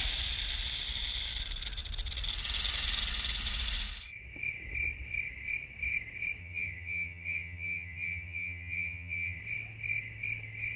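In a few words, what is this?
wildlife ambience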